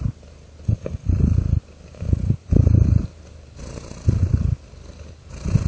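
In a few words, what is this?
cat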